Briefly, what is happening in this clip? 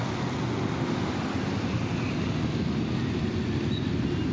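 Motorcycle and car engines running and passing through an intersection in a dense, steady rumble.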